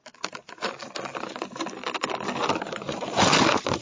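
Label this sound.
leaves rustling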